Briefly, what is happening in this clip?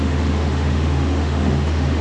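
Steady low mechanical hum of running shop machinery.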